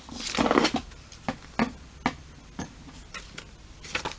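Handling noise as eyeliner pencils in their packaging are taken out: a burst of rustling and clicks in the first second, then scattered light clicks and taps.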